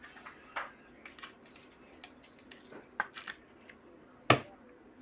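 Trading cards being handled: scattered light clicks, taps and rustles of cards and their packaging, with one sharper click about four and a half seconds in.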